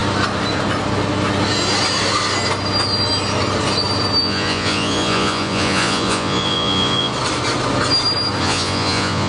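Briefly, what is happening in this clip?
Caterpillar tracked excavator's diesel engine running with a steady low hum.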